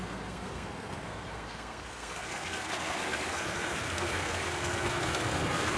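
Steady hiss-like rail and track noise that grows gradually louder over the last few seconds as a 475-series electric train approaches along the line.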